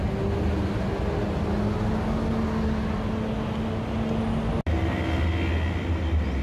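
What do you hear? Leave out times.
A vehicle running.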